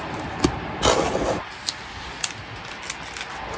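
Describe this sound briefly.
Crinkling and rustling of clear plastic card sleeves as photocards are handled and slid into them, with scattered light clicks and taps.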